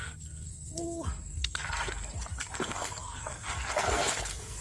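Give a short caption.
Shallow muddy water splashing and sloshing as hands grope through it for fish. A few short pitched calls sound at intervals over it.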